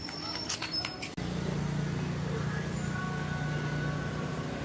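Steady low rumble of a motor vehicle engine running, starting abruptly about a second in after a few faint clicks.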